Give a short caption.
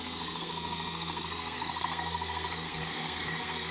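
Diesel engines of a South Western Railway Class 159 multiple unit running with a steady low drone as the train moves along the platform.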